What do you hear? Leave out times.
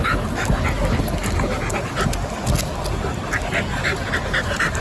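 Shiba Inu dog panting: quick short breaths in several runs.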